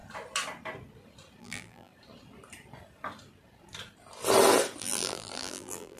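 Close-up eating sounds of someone eating rice and fish by hand: small clicks of chewing and lip smacking, and fingers working the food on a plate. About four and a half seconds in comes a louder burst of noise lasting around half a second.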